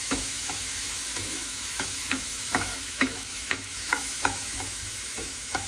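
Diced tomato and onion sizzling in a little oil in a frying pan, with a black plastic spoon stirring and knocking against the pan in short, irregular clicks.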